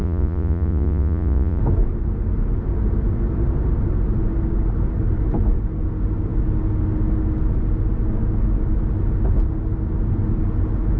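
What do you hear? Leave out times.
A car driving, its engine and tyre noise a steady low rumble.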